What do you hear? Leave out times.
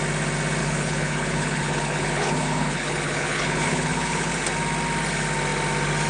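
Compact LS MT2-series tractor's diesel engine running at idle.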